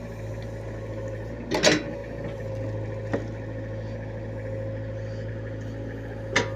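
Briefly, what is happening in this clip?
Steady drone of the tracked excavator's diesel engine working its hydraulics while loading soil into a tractor trolley. Several sharp knocks come from the bucket and dumped soil striking the trolley.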